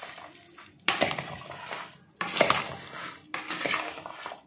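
Chopped fruit chaat being tossed and mixed in a bowl, a utensil scraping and clinking against the bowl in three strokes: about a second in, about two and a half seconds in, and near the end.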